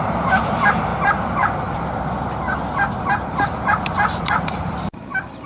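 Chickens clucking in a run of short calls, a few a second, with a sharp click about four seconds in.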